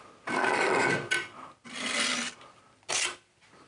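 Hand spatula scraping excess mortar off a rendered facade wall in three strokes: a long loud one about half a second in, a weaker one near two seconds, and a short sharp one about three seconds in.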